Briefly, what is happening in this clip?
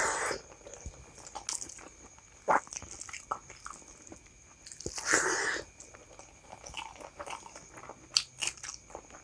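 A person chewing and smacking mouthfuls of rice, dal and vegetable curry eaten by hand. The sounds are irregular short clicks and soft wet squelches, with fingers mixing the rice on the plate.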